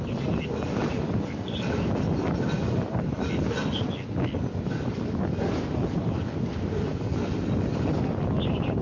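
Demolition excavator working at a building demolition site: a loud, continuous heavy rumble with short higher sounds scattered through it, mixed with wind buffeting the microphone.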